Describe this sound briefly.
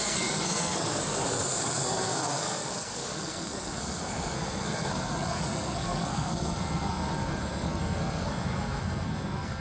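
Aircraft engines of an airliner passing by, the tone sweeping down and back up as it goes past.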